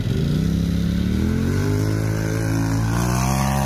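Rock bouncer built on a Polaris RZR, its engine revving up as it accelerates into a steep dirt hill climb. The pitch rises over the first second, then holds high and steady.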